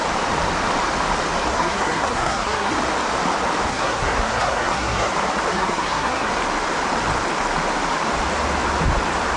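Fast-flowing mountain river rushing steadily.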